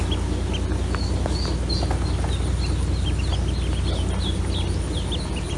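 A group of domestic ducklings peeping, many short high calls in quick succession, over a steady low background rumble.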